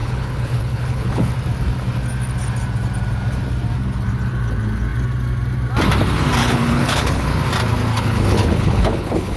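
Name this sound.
heavy machinery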